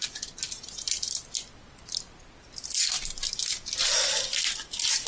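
Foil Pokémon booster pack wrapper crinkling in the hands as it is torn open, with a longer ripping tear about four seconds in.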